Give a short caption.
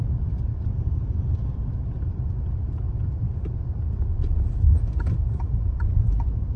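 Low, steady rumble inside a car's cabin as it drives slowly in city traffic.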